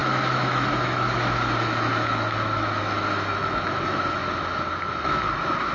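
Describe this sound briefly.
Yamaha FZ-09's three-cylinder engine running under way, its note slowly falling as the bike slows, over wind noise.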